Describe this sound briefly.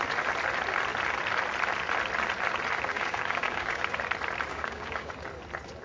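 Audience applauding at the curtain call, with scattered shouts and cheers over the clapping.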